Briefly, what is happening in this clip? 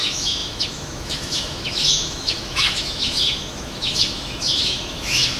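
Red-rumped swallows calling: a run of short chirps and twitters, with a few louder calls that sweep downward in pitch.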